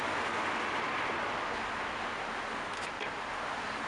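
One sharp click about three seconds in, from small parts being handled: the window winder handle and its spring retaining clip, just pulled off the door trim. A steady background hiss runs underneath.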